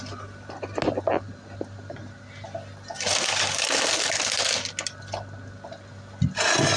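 Handling noises on a kitchen counter: a few light knocks, then two stretches of crinkly rustling, one about three seconds in and a shorter one near the end.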